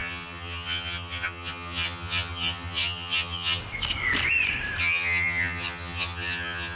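Small woodland birds chirping, with short high ticks scattered irregularly and a few curving chirps about halfway through.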